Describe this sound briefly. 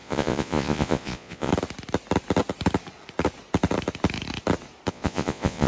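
Consumer fireworks grand finale: many cakes and aerial shells firing at once, a dense, nearly unbroken barrage of launch thumps, bangs and crackling breaks.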